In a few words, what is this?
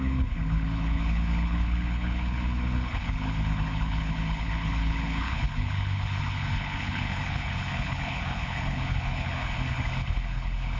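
motorcycle engine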